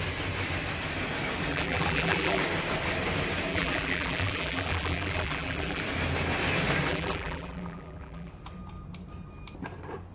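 Lego City Cargo Train 60052 running on plastic track, its Power Functions motor whirring and wheels clattering, steady and growing slightly louder, then dying away as the train stops about seven and a half seconds in. A few faint clicks follow.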